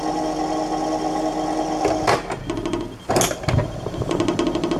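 Cassette transport of a Panasonic RX-1450 boombox winding the tape at speed: a steady motor whir with a fast ticking. About two seconds in a loud clunk from the piano keys breaks it, then a second clunk about a second later, and the mechanism whirs again briefly before it drops away near the end.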